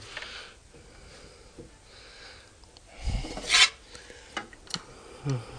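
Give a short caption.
A man breathing heavily and sniffing close to the microphone while he works under a car's hood, with small clinks and rubbing of metal tools on hoses and hose clamps.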